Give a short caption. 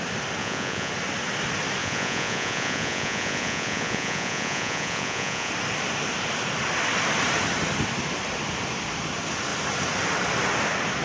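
Ocean surf breaking on a sandy beach.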